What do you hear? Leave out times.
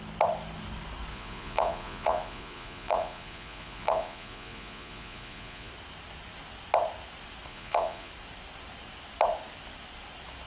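Lichess online chess board's move sounds: about twenty short wooden knocks, one for each move, coming at an uneven quick pace as both players move rapidly in a bullet game.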